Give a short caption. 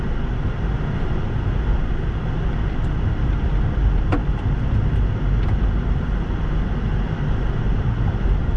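Car pulling away from a stop and speeding up, heard from inside the cabin.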